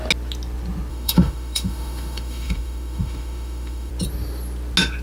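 A metal spoon and fork clinking and scraping against a plate as beef tapa is cut. There are a few sharp clinks, the loudest just after the start and near the end, with softer taps between.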